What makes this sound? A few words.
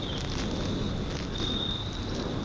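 cricket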